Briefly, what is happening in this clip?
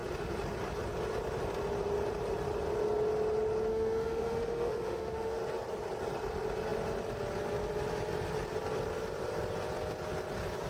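1996 Acura NSX's stock 3.0-litre V6 under hard acceleration on track, heard from inside the cabin. Its pitch climbs in long glides and drops back between them as it works through the gears, over steady road and wind noise.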